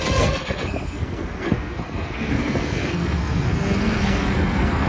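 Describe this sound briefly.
Freight train of open-top hopper cars rolling past at close range: a loud, steady rumble of steel wheels on rail.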